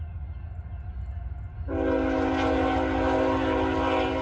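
Norfolk Southern diesel freight locomotive sounding its air horn: a chord of several tones that starts suddenly about two seconds in and is held steady, over a steady low rumble.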